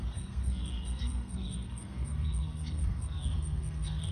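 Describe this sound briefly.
Outdoor evening ambience under an approaching thunderstorm.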